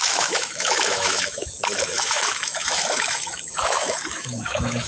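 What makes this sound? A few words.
water splashing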